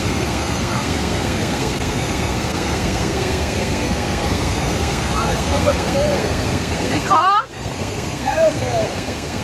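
Steady roar of Burney Falls, a large waterfall, heard close by at the pool's edge as an even, dense rush of water noise. The roar drops out briefly about three quarters of the way through.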